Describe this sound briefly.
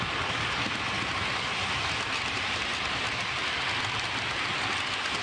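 Model trains running through the station on the layout: a steady rushing noise from the locomotives' motors and the wheels on the track, with no let-up as the HST set and the red mail coaches pass.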